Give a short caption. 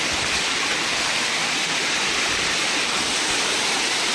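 Waterfall and rocky stream rushing, a steady hiss of falling and flowing water.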